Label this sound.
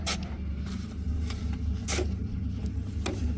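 shovel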